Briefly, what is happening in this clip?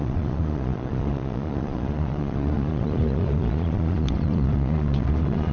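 Steady low rumble of jet airliner engines.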